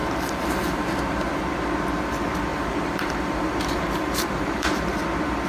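Three sharp clicks, the loudest about four and a half seconds in, as gas-checked, powder-coated cast lead bullets are set down base-first on a metal bench top, over a steady faint hum.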